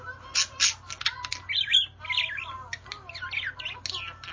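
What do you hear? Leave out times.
Budgerigar warbling: a fast, continuous chatter of chirps, clicks and short squawks.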